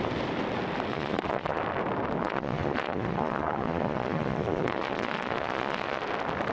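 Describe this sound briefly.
Steady wind rushing over the microphone of a camera held in paragliding flight, with a few brief dips in the rush.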